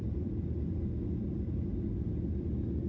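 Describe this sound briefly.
Steady low rumble inside the cabin of a Boeing 737-800 climbing after takeoff: its CFM56-7B engines at climb power and the airflow over the fuselage.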